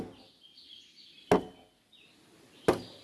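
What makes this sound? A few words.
axe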